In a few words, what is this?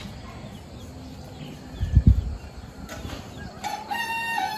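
rooster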